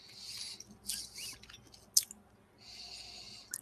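Breathing and mouth sounds of a person tasting whisky, close to the microphone: three soft, hissy breaths, small lip or tongue clicks, and one sharper click a little after two seconds.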